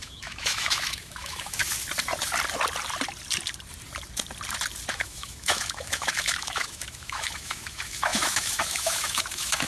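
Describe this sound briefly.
Shallow muddy water sloshing and splashing irregularly as it is scooped and stirred by hand and with a hoe, with many short wet slaps.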